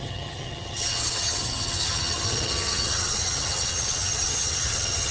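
Table saw running, its blade cross-cutting a glued-up oak panel fed on a homemade panel-cutter sled. A steady motor hum lies under the cut, and the blade's higher cutting noise comes in about half a second in and holds steady.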